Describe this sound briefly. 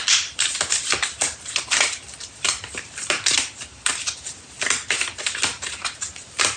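Tarot cards being shuffled by hand.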